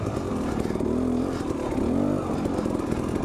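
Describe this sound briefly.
Dirt bike engine heard close up from the rider's own bike, revving up and down over and over in short throttle blips while crawling over rocky trail.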